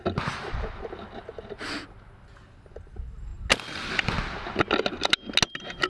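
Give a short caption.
Shotgun shots on a skeet range.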